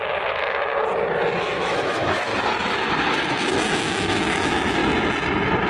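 Eurofighter Typhoon fighter jet flying a display, its twin EJ200 turbofan engines making a loud, steady jet roar that grows gradually louder.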